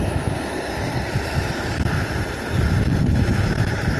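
Wind buffeting the microphone: an uneven low rumble that swells and drops.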